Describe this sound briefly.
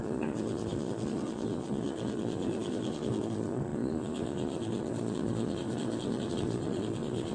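Red coloured pencil shading on paper in quick back-and-forth strokes, a steady scratchy scribbling as a ring is coloured in, over a steady low hum.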